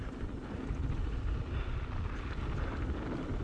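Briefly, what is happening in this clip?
Wind buffeting the microphone over the steady rumble and crunch of bike tyres rolling fast over a gravel trail.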